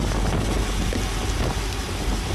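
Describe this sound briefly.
Wind buffeting an action camera's microphone on a racing bike at speed, a steady low rumble mixed with tyre and road noise, with occasional knocks and clicks as the bike rides over cracks in the pavement.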